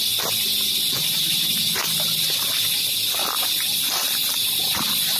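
Footsteps on dry leaf litter, a few sharp crunches, over a steady high-pitched drone of forest insects.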